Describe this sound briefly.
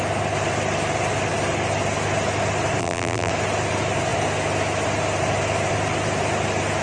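A steady low machine hum with a faint higher steady tone above it, unchanging in level.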